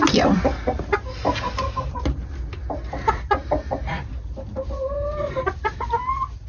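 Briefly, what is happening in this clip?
Domestic hens clucking in a straw-bedded coop.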